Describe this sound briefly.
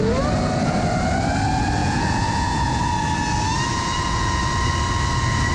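Four brushless motors (XING X2207 2450KV) of a 5-inch FPV quadcopter whining with the throttle.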